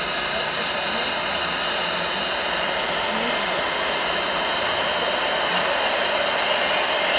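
R188 subway train standing at the platform with its doors just closed, giving a steady hum with faint whining tones, with a short thud of the doors shutting right at the start. About seven seconds in comes a loud burst of air hissing.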